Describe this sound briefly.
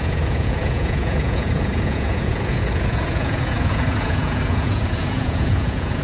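Scania R580's V8 diesel engine idling steadily.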